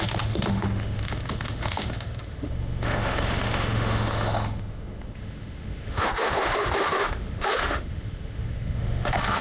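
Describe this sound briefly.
Car tyre rolling slowly over plastic toys and crushing them: a series of cracking, crunching bursts, with the car's engine humming low and steady underneath.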